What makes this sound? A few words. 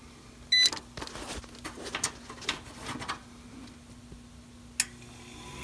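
inducer motor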